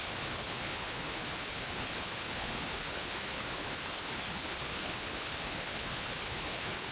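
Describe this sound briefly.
Steady white-noise hiss across the whole range, the audio of an 'infrasound test' video played back in Adobe Audition.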